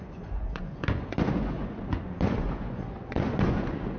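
Aerial firework shells bursting: a string of sharp bangs, several coming in close pairs, with a low rumble carrying on between them.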